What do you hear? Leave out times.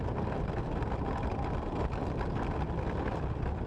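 Four-man bobsled running at high speed down an ice track: the steel runners on the ice make a loud, steady rumble and rush of wind, heard from the front of the sled.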